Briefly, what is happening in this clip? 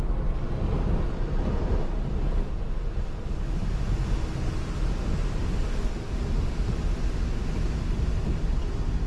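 Steady road noise heard inside a car driving on a wet highway: a low rumble of tyres on rain-soaked pavement and the engine.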